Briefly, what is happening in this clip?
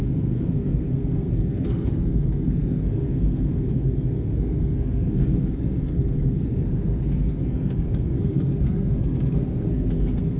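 Steady, loud low rumble of an Airbus A321's engines and airflow heard inside the passenger cabin during the descent to land.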